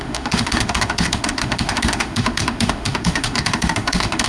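Computer keyboard typing: a rapid, uneven run of key clicks, several a second.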